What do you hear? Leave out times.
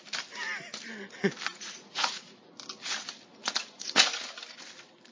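Broken CRT television glass and plastic pieces crunching and smashing under repeated stomps, about ten irregular impacts.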